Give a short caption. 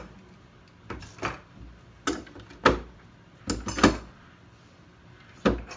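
Screwdrivers and other hand tools being dropped one at a time into the holes and slots of a plywood insert in a plastic Festool TB-2 open-top toolbox.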